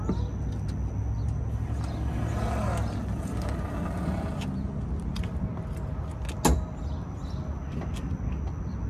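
Low, steady rumble of a motor vehicle running, a little louder around two and a half seconds in, with one sharp knock about six and a half seconds in.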